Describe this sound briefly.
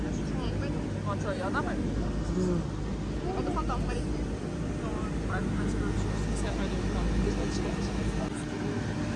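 Steady low mechanical hum of a running chairlift at its boarding station, with people talking faintly in the queue.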